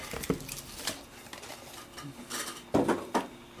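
Light handling noises of cardboard card boxes on a table: a small knock about half a second in and a short, louder rustle about three seconds in.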